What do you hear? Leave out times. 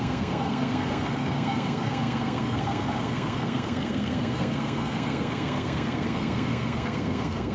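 Engine of a moving vehicle running steadily, with road and wind noise.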